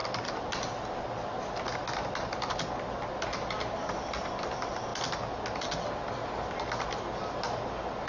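Typing: irregular short key clicks, some in quick runs, over a steady low hum.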